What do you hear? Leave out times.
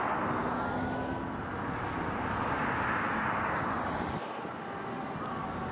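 Sirens of a fire engine and an ambulance responding Code 3 on a freeway.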